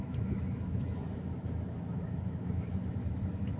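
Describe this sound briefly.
Low, steady rumble of a vehicle engine idling, heard from inside the car's cabin.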